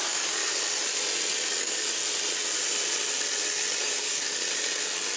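Handife 8-inch 20-volt brushless battery mini chainsaw running at steady speed while its chain cuts through a log. It makes a steady electric whine with the hiss of the chain in the wood.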